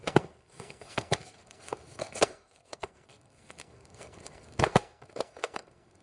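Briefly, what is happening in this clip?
A VHS tape and its cardboard box handled close to the microphone.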